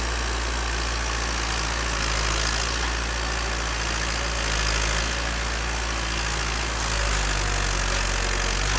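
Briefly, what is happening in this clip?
Massey Ferguson 275 tractor's diesel engine running steadily, driving a tractor-mounted auger rig boring a pile hole in soil.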